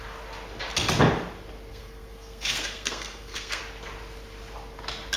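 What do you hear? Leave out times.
Scattered taps and knocks on a wooden parquet floor from a smooth collie moving between trick positions, its nails and body against the boards.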